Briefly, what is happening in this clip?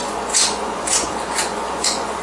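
A person chewing raw baby carrots.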